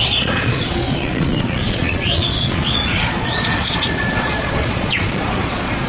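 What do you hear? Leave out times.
Small birds chirping faintly now and then, with a short sliding whistle later on, over a low outdoor background with a few light clicks.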